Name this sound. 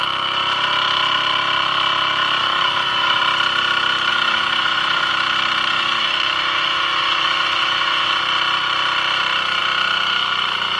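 toy steam engine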